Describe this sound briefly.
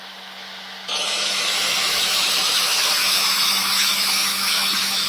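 Electric angle grinder with a pink abrasive polishing disc, running with a steady motor whine.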